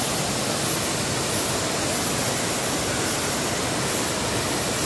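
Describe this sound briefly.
A high waterfall pouring down a rock face and over boulders: a steady, unbroken rush of falling water.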